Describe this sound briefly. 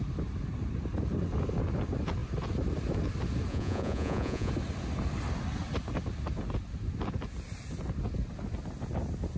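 Heavy wind buffeting the microphone over the rumble of large ocean waves breaking at the shoreline, the level rising and falling in irregular gusts.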